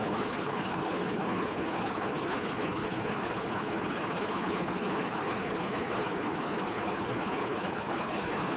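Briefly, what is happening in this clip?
A steady hum and hiss of background noise, like a room air conditioner or fan running, even in level and with no sudden sounds.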